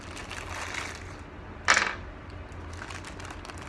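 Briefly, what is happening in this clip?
Plastic packaging rustling and crinkling as it is handled, with a few sharp clicks and knocks of small parts spread through, over a steady low hum.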